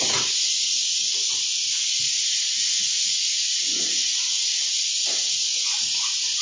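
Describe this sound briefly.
A steady, high-pitched hiss, with a few faint knocks and distant voices underneath.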